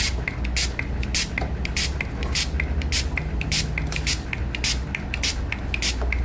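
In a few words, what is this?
spray bottle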